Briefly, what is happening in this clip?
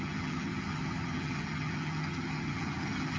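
Komatsu D58 crawler bulldozer's diesel engine running steadily under load while it pushes dirt.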